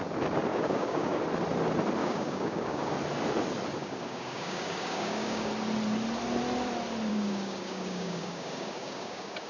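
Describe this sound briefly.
Wind buffeting the microphone and water rushing along the hull of a Stratos bass boat under way.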